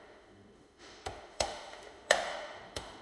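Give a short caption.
A table saw cuts through a chipboard panel, its blade running with a steady high whine.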